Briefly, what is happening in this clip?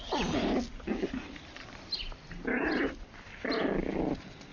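Yorkshire terrier puppies play-fighting.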